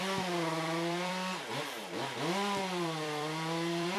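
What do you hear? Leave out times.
Chainsaw running at a steady speed.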